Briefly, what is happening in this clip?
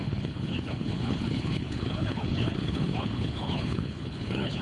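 Small trials motorcycles running in the background, a steady low engine noise under the talk of an instructor and children.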